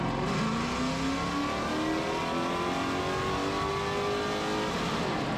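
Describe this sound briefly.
GM 604 crate engine, a carbureted small-block Chevy V8 with a Holley carburetor, running on a chassis dyno with its ignition timing advanced to 34 degrees total. The engine revs up and back down.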